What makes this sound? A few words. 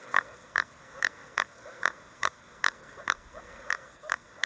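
dog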